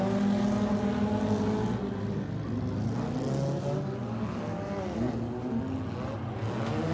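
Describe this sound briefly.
Engines of several small cars revving up and down together as they race around a dirt figure-8 track. The pitch rises and falls over and over, with a steady low drone underneath.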